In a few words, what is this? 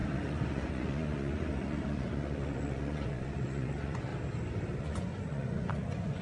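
engine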